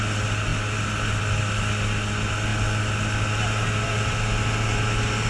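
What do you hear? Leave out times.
Antique outboard motors running steadily at cruising speed, a constant low drone with no change in pitch, with water rushing and splashing along the hull.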